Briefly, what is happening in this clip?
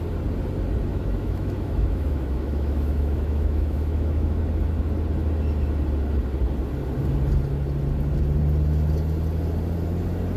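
Alfa Romeo Giulia's turbocharged four-cylinder engine and aftermarket exhaust running at low, steady speed with a continuous low rumble.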